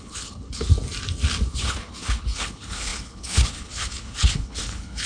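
A silicone spatula stirring and scraping a thick mayonnaise and breadcrumb mixture in a small glass bowl, in short repeated strokes with soft thuds.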